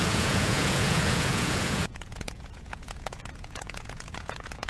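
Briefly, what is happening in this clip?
Steady rush of falling water from a large waterfall.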